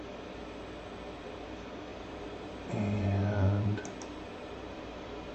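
Two quick computer mouse clicks just past the middle, right after a brief low hum about a second long. Faint steady room hiss throughout.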